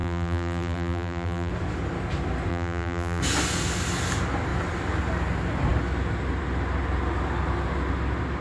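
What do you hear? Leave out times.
Scania Omnidekka double-decker bus running, heard from the upper deck.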